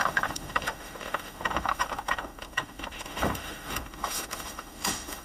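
Hands handling plastic dash trim and wiring connectors around the shifter: scattered small clicks and rustles, with one sharp snap near the end.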